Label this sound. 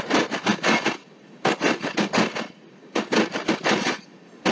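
freight train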